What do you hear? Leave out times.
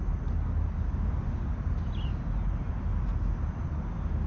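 Outdoor ambience dominated by a low, fluctuating rumble of wind buffeting the microphone.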